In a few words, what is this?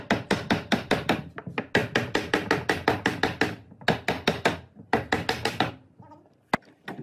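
hammer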